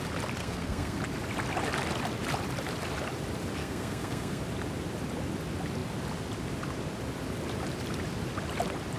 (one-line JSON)
{"title": "Willow River State Park - New Dam - Willow River State Park Dam - Bottom", "date": "2022-03-23 12:33:00", "description": "Recorded at the bottom of the dam near the river. The roar of the dam can be heard to the right and the water lapping against the rocks can be heard directly in front . I hove the recorder a couple times during the recording", "latitude": "45.02", "longitude": "-92.71", "altitude": "222", "timezone": "America/Chicago"}